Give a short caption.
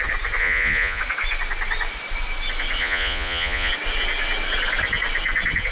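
Nature field recording played back from cassette tape.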